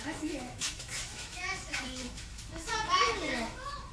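Children's voices and chatter from people close by, with no clear words.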